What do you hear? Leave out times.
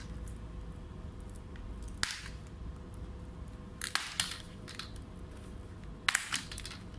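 Asus FX504GD laptop's plastic display bezel being pried off with a playing card.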